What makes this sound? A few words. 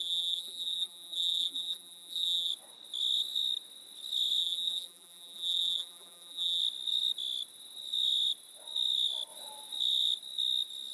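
cricket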